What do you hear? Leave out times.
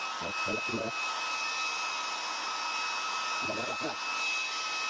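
Philips handheld hair dryer running steadily: a rush of air with a high, even motor whine.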